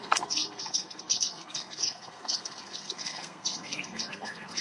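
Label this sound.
silverbill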